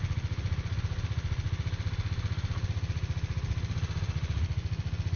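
BMW G 310 GS's single-cylinder engine idling steadily with an even, rapid low pulse; a normal note, not very bassy.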